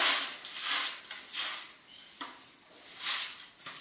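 Short straw hand broom sweeping a tiled floor: about six brisk swishing strokes, with a light knock about halfway through.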